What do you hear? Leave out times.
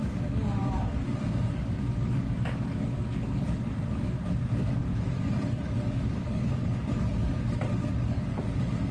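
Wooden spatula stirring and tossing green beans in a frying pan, with occasional knocks of the spatula against the pan.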